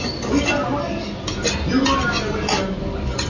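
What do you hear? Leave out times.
A utensil scraping and tapping against the inside of a metal bundt pan, in scattered light clicks, as it works around the edge of a baked cake to loosen it from the pan.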